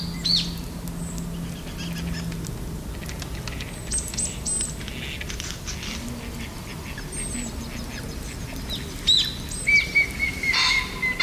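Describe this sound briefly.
Wild birds chirping and calling.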